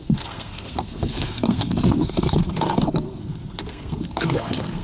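Water splashing and sloshing close to the microphone as a sturgeon is brought into a landing net, with scattered knocks.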